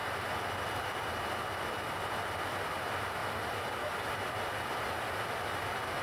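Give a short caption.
Steady rushing noise on the flight deck of a Boeing 707 in flight, from its four Pratt & Whitney JT3D-7D turbofans and the airflow. A low hum and a thin, steady high whine run through it.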